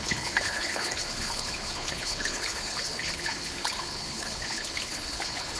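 Water trickling and lapping in a shallow rock pool, with many small drip-like splashes.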